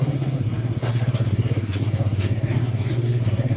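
An engine idling steadily with a fast, even throb, loud and close. Three brief high chirps come about two to three seconds in.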